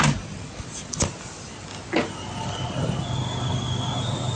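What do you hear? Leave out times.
Coil whine from an AMD Radeon RX 480 graphics card, made to play a tune.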